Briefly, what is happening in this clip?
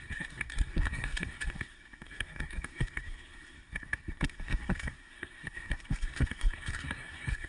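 Mountain bike descending a rough dirt trail at speed: a constant clatter and rattle from the bike and chain jolting over bumps, with wind rushing over the microphone.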